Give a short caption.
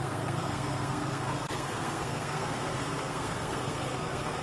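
Old Dodge pickup truck cruising on wet pavement, heard from inside the cab: a steady engine drone under an even hiss of tyre and road noise.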